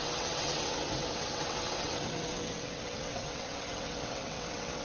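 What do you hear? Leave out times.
High-pressure spray hissing steadily as it is played across the radiator core, swelling and easing as it moves, over a steady motor hum.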